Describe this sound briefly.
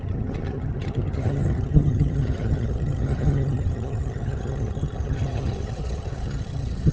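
Road bike being ridden on asphalt: wind rumbling on the microphone over steady tyre noise, rising and falling, with occasional light clicks and rattles.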